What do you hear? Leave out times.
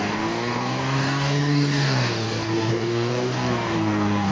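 Off-road Jeep's engine running under load as it is driven and winched up through undergrowth, its revs slowly rising and falling.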